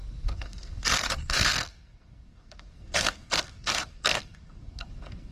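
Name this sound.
power drill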